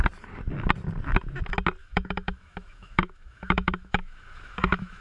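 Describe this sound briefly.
Shallow seawater sloshing and splashing against a waterproof action camera's housing at the waterline, an irregular run of sharp splashes and gurgles over a low rumble.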